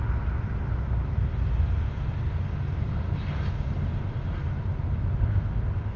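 Steady outdoor rumble with an even hiss over it, typical of distant traffic, starting abruptly as the scene cuts in.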